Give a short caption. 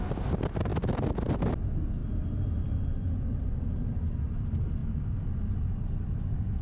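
Motor vehicle running with a steady low hum.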